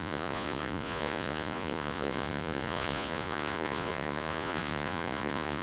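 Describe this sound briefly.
Heavy rain falling steadily onto flooded pavement and standing water, a dense hiss of drops striking the water's surface.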